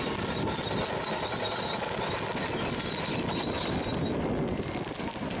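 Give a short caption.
Heavy diesel engine of a Caterpillar bulldozer running steadily under load.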